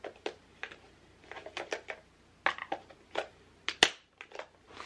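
Eyeglasses packaging being handled: a run of small irregular clicks and plastic crinkling, with one sharp, loud click about four seconds in.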